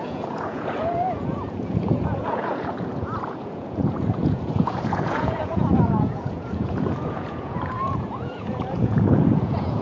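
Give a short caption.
Water sloshing and splashing around a small paddled boat moving through small waves.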